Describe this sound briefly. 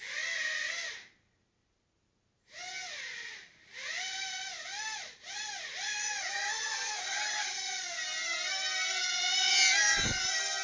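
Hubsan H107D micro quadcopter's four small coreless motors and propellers whining, the pitch wobbling up and down with the throttle.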